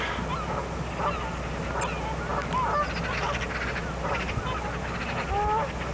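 Birds giving short, repeated honking calls over a steady low hum.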